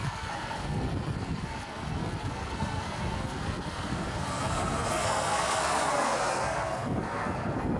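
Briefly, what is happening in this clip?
Wind rushing over the microphone of a bicycle-mounted camera on a fast road descent.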